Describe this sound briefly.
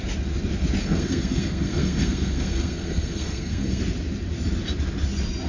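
Cars of a CSX manifest freight train rolling past: a steady low rumble of steel wheels on the rails.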